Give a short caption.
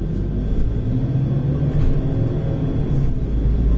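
Volgabus-5270.G2 natural-gas (LNG) city bus under way, heard on board: a loud low engine and road rumble whose engine note rises and falls as the bus speeds up and slows, with scattered rattles and knocks and a faint steady high whine.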